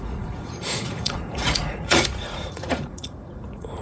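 A few light clicks and knocks, the sharpest about two seconds in.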